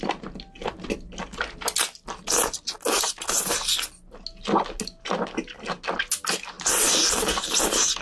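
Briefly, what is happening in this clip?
Close-miked eating of a seafood stew: crab shell cracking and crunching between the teeth, with wet chewing, in irregular clusters of sharp crunches.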